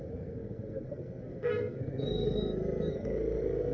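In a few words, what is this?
traffic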